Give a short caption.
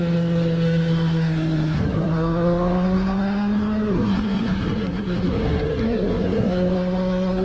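Kawasaki ZX-10R inline-four engine through an Akrapovic full exhaust, heard from onboard while riding. The engine note falls and climbs several times as the throttle is closed and opened through corners, with a few sudden pitch drops.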